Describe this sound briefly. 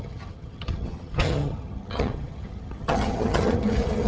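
Metal roasting pan being pushed into a countertop electric oven: a string of clunks and clicks as the pan meets the oven rack.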